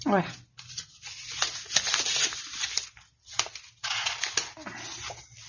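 Paper pages of a colouring book rustling and sliding under the hands in irregular bursts as the book is handled and a page is lifted at its corner.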